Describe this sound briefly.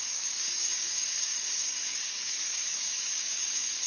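Power Functions electric motors of a Lego Technic 42009 Mobile Crane running through its plastic gear trains as the boom is raised, giving a steady high whirring hiss.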